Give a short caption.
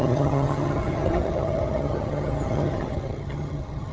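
Diesel engines of a JCB backhoe loader and a tracked excavator working, the engine note rising and falling under hydraulic load.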